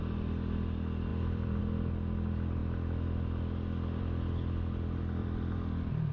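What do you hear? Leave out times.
A 2007 Kymco 250cc scooter's single-cylinder four-stroke engine runs steadily while riding at road speed.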